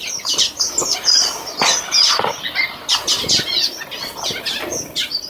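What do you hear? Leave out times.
A mixed flock of small aviary finches and waxbills chirping and calling in rapid, high, repeated notes.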